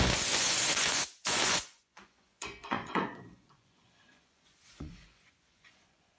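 Two blasts of air hissing across a carved wooden relief, a loud one of about a second and a short one just after, clearing chips from the carving. A few light scrapes and knocks follow.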